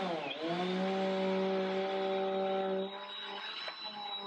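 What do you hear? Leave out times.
Bissell Power Force Compact bagless upright vacuum switched on and running, pretty loud: a high motor whine over a lower hum.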